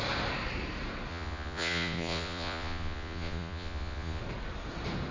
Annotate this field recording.
Baseball Batting Field, Zoom H4n+ Soundman OKM II